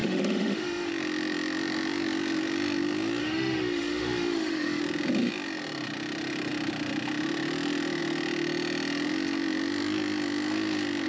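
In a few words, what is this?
dirt bike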